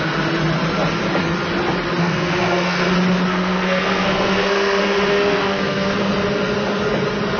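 JNR 80 series electric motor car (MoHa 80342) running along the line: a steady rumble of running noise with several humming tones from the traction motors and gears that drift slightly in pitch.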